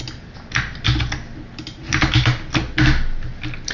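Keys tapped on a computer keyboard in short scattered clusters of clicks, the loudest single stroke about three seconds in, as a password is entered at an SSH login prompt.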